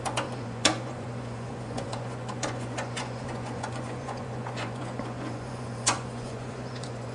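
Scattered small clicks and knocks of hardware being handled inside an open desktop PC case, the loudest about half a second in and again about five and a half seconds in, over a steady low hum.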